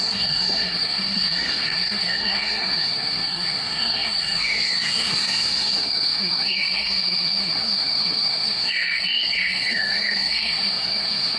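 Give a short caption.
Crickets trilling, one steady high-pitched note, with a few short bird chirps over it.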